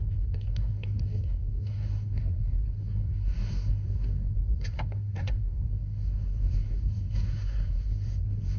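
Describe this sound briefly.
Steady low rumble of an idling truck engine, heard inside the cab. Small scattered clicks and rustles of a plastic bottle and cotton pads being handled sit on top.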